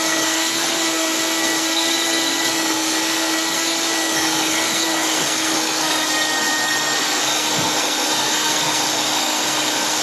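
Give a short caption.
Shop vacuum running steadily with an even motor whine.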